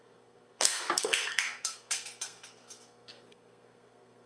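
Air rifle shot about a second in, the .177 pellet smacking into a plastic toy and knocking it off its board, followed by a quick run of small clattering knocks that die away over the next two seconds or so as the toy falls and bounces.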